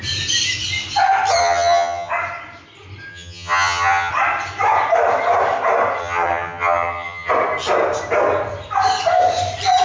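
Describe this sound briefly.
Labrador puppies yapping and barking in quick runs of short, sharp calls.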